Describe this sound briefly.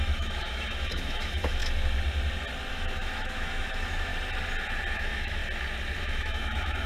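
Jarcrac Dual forwarder's diesel engine running steadily with a deep low hum while its hydraulic crane loads pulpwood logs.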